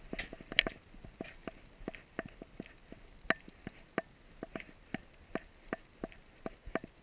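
A small dog walking indoors with a camera strapped to it: an uneven run of sharp clicks and taps, a few a second, with one louder click about half a second in.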